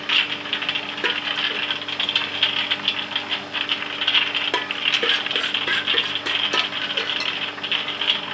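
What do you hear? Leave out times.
Chilli-coated cashews tumbling in a rotating stainless-steel coating pan: a steady, dense rattle of nuts sliding and clicking against the metal, over the steady hum of the pan's electric motor.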